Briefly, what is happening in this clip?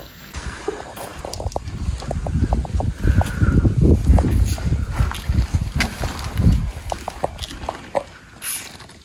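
African elephant calf suckling from a milk bottle: wet sucking and clicking sounds at the teat. It starts soft.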